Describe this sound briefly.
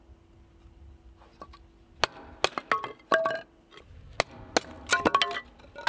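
Batoning kindling: a fixed-blade knife driven down through a short length of dry firewood by knocks of a wooden baton on its spine. Repeated sharp knocks in irregular clusters, with the wood cracking as it splits and thin split sticks clinking as they fall onto each other.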